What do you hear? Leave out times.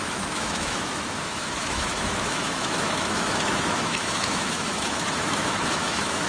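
Heavy rain falling steadily, with water streaming off the roof edge.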